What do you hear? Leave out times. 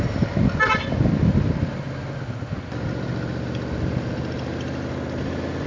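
Yamaha Vmax motorcycle's V4 engine pulling away under throttle.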